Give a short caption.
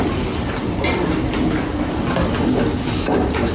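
Close-up eating sounds of a person eating by hand: chewing and mouth smacks, with sharp clicks and small knocks scattered through.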